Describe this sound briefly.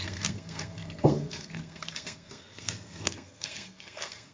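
Shanghai Mitsubishi elevator car's floor buttons being pressed.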